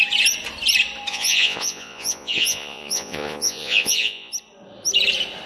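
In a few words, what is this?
budgie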